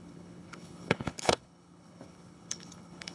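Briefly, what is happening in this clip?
Handling noise.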